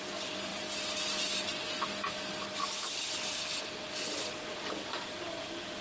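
Hobby servo motors of an Arduino-driven robot arm whirring in three short bursts as the arm moves, with a couple of sharp clicks and a faint steady hum underneath.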